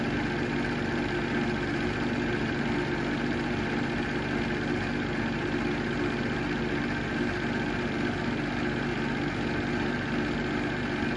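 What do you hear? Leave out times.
Film projector running, a steady mechanical hum that does not change.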